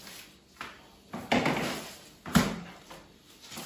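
A few knocks and a short rustle, with one sharp thud about two and a half seconds in: household handling sounds, like a drawer, cupboard door or lid being worked.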